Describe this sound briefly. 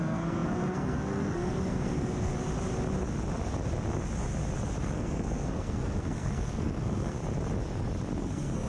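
A drag car's engine at full throttle off the launch.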